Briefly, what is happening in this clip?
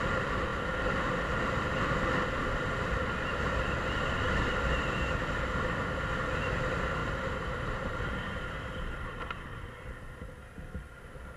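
Mondial Drift 125 motorcycle engine running steadily as the bike rides along, with wind and road rush on the microphone.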